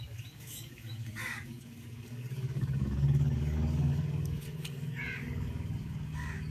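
An engine running, a low steady drone that swells to its loudest about three seconds in and drops back at about four and a half seconds.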